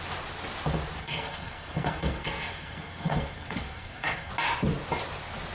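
Wooden spoon stirring a pan of sauce, knocking and scraping against the pan in irregular strokes that start about half a second in.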